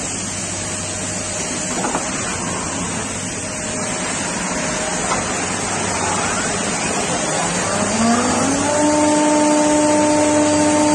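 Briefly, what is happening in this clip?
Busellato CNC machining centre running a program: a steady mechanical hiss and hum.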